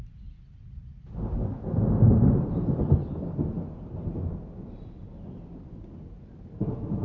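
Thunder: a sudden clap about a second in swells into a loud rumble and fades over a few seconds. A second, shorter rumble of thunder follows near the end.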